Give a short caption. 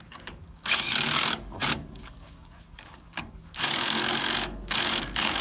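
Cordless impact driver hammering in four bursts.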